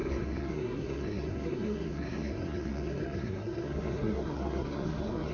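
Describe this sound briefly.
Speedboat's outboard motor running steadily at speed over the rush of water and spray from the wake.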